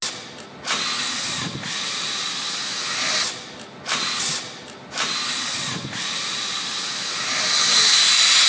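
Drill motors driving a robotic gantry crane's carriage across its table, running in stretches with a few short breaks and loudest near the end, where the sound cuts off abruptly.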